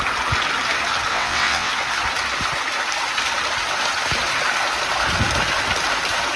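A steady wash of trickling, splashing water across a wet tidal flat, with a couple of brief low thumps.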